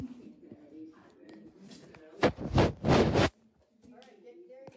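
Phone handling noise: loud rough scuffing and rubbing against the microphone in three quick pulses lasting about a second, midway through, with faint talking before and after.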